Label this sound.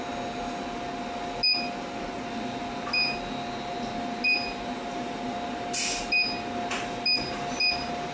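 touchscreen beep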